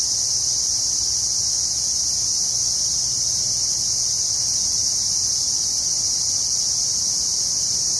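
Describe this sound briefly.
Steady chorus of insects singing, a continuous high-pitched shrill with no breaks or change.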